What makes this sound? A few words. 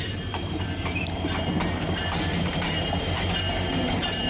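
locomotive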